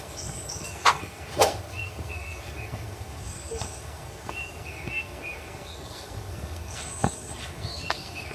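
Birds calling in short repeated chirps over a steady low outdoor background, with two sharp knocks about a second and a half and one and a half seconds in.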